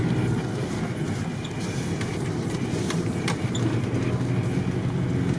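Off-road vehicle driving over a snowy, rutted dirt track, heard from inside the cabin: a steady engine drone with scattered knocks and rattles as it jolts over the ruts.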